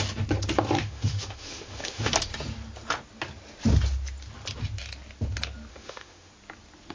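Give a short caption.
Irregular clicks, taps and clatter of metal parts and hand tools being handled as a Husqvarna 44 chainsaw is dismantled: the cylinder is lifted off and the crankcase screws are worked with a screwdriver.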